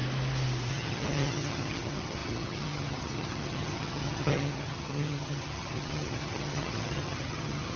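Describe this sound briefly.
Heavy downpour: a steady hiss of rain falling on a flooded street and on running runoff water.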